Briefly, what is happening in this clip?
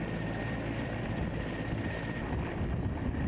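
Indian Air Force Mil Mi-17 helicopter running on the ground, its turboshaft engines giving a steady high whine over the rotor.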